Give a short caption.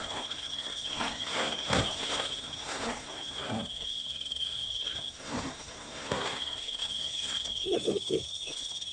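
Night insects trilling steadily in a high, fast-pulsing band, with a higher hiss that comes and goes.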